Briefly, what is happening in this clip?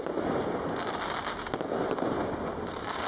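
Aerial fireworks going off: sharp bangs and cracks, some single and some in quick groups.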